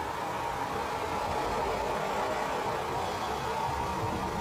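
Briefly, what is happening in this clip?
Steady low background hiss with a faint hum underneath; no distinct event stands out.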